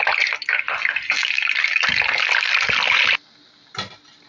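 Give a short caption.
Hot fried chana-dal bhallas tipped from a wire strainer into a bowl of water.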